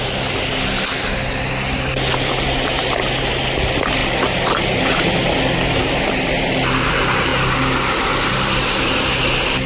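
Footsteps on loose creek-bed gravel and stones, with a few sharp stone clicks in the first half, over a steady low hum.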